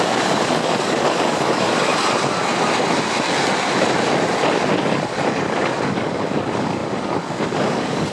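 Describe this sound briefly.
Wind rushing over the microphone: a loud, noisy rush with no clear tone that swells and eases in gusts.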